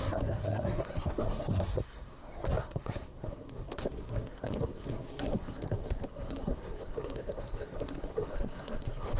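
Kayak moving across a lake: water washing along the hull and wind buffeting the microphone, with a sharp knock about two and a half seconds in and a louder rush of water or wind near the end.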